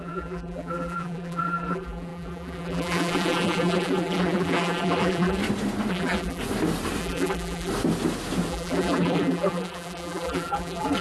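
Crushed limestone pouring from a loader's bucket into a pickup truck bed, heard from inside the cab. From about two and a half seconds in there is a loud, continuous rattling rush of gravel with scattered knocks. Before it, and again near the end, a backup alarm beeps about twice a second.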